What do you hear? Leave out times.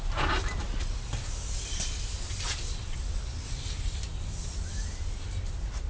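Vinyl pinstripe tape being pulled out and its backing paper peeled away.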